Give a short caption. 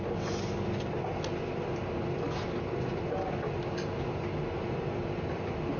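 Front-loading washing machines running mid-cycle with their drums turning: a steady motor hum with a couple of constant tones.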